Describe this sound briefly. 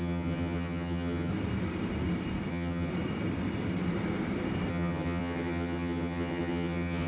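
Rhaetian Railway narrow-gauge train running on the Bernina line, heard from aboard.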